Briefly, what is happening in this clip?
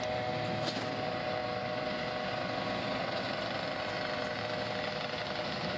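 Eurocopter AS365 Dauphin rescue helicopter hovering, its turbine and fenestron tail rotor giving a steady, many-toned whine over the rotor noise.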